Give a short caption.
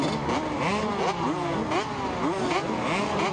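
A gate full of 85cc two-stroke motocross bikes revving, many engines blipping up and down over one another.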